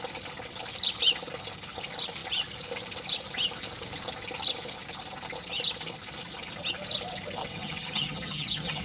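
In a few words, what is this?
house sparrow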